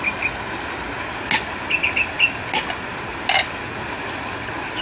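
Knife chopping on a cutting board: three sharp knocks at uneven intervals of about a second, with a few lighter clicks between them, over a steady background hiss.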